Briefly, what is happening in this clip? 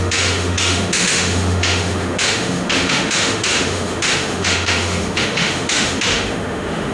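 Chalk writing on a blackboard: an irregular run of short, sharp taps and scratches, one for each stroke.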